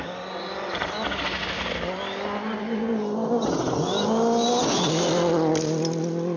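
Rally car engines at high revs on a gravel stage, the pitch climbing and dropping in steps as the driver shifts and lifts. From about three and a half to five and a half seconds in, a loud hiss of gravel and tyre noise is heard as a car goes by close.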